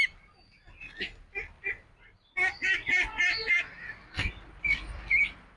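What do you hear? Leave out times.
Domestic ducks quacking over and over in noisy bursts.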